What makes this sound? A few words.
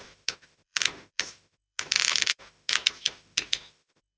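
computer keyboard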